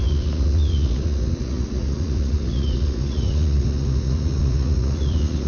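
Backyard ambience: a steady low rumble with a faint machine hum, a thin steady insect drone, and a bird giving short falling chirps, three in a row at the start, then two and two more later.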